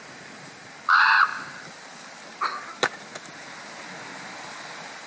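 Steady wind-and-surf noise, broken about a second in by a loud, short high-pitched call or squeak. Around two and a half seconds in comes a briefer, fainter one, followed by a sharp click.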